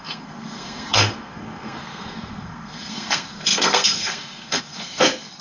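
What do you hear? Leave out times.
Scattered knocks, clicks and rustling of things being handled and moved about.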